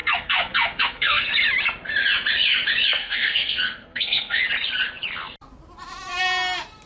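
Blue-and-yellow macaw squawking: a quick series of short falling calls, then a harsh, dense run of squawks for about four seconds. Near the end comes a single goat bleat lasting about a second.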